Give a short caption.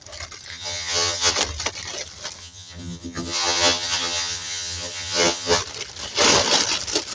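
Clear cellophane wrapping crinkling and rustling in irregular bursts as it is pulled off a birdseed ornament, with the crinkle-cut paper shred filler rustling along with it.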